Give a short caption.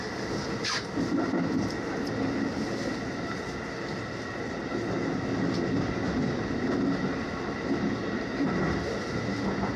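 Electric passenger train running at speed through a tunnel, heard from behind the driver's cab: a steady rolling rumble with a faint steady whine, and scattered sharp clicks from the wheels and track.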